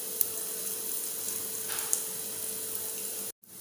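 Steady sizzling hiss of split lentils and cumin seeds roasting in a kadai on a gas stove, with a faint hum underneath. The sound drops out briefly near the end.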